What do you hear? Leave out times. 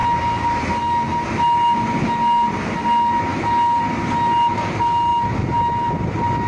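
Parked Hino 500 tractor unit with a refrigerated container running: a steady mechanical rumble under a constant high-pitched whine.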